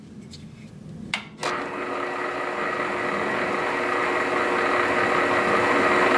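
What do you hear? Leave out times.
Light brushing and rubbing with a couple of clicks.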